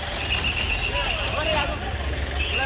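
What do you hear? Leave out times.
Several people's voices over the steady low rumble of a bus engine idling.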